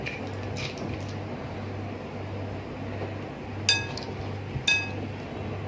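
Glass mixing bowl clinking twice, about a second apart, each a sharp strike with a short bright ring, as hands work sliced green peppers in a wet spice marinade; faint soft handling noises before the clinks.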